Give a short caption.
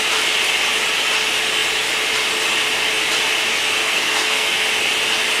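Paintbrush strokes rubbing faintly on canvas over a steady hiss with a low hum.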